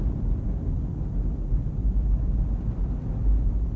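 Deep, steady rumbling of an erupting volcano as its ash column billows.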